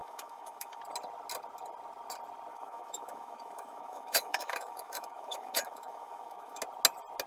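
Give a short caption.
Irregular light clicks and taps as hands handle the metal and plastic frame of a partly disassembled laser printer, over a faint steady hum.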